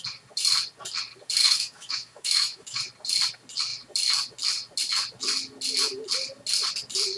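Gazelle glider in use: a faint, quick rhythmic swishing from the swinging leg arms and pivots, about three strokes a second.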